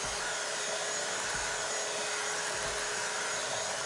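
Electric hand mixer running at a steady speed with a constant motor whine, its beaters whipping mashed potatoes.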